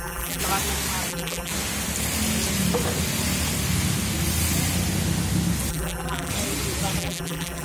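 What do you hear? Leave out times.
Steady rushing background noise with a low rumble under it, and indistinct voices now and then.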